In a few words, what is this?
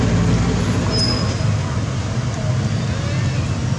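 traffic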